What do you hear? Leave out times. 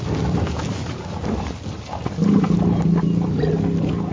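A herd of livestock calling: deep, rough bellows and lows.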